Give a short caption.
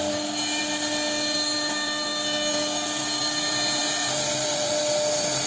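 CNC router spindle running steadily with its bit cutting a relief pattern into a wooden panel: a drill-like whine over the noise of the cut, with fainter tones that come and go.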